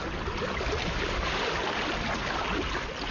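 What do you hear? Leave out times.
Outdoor wind and water ambience.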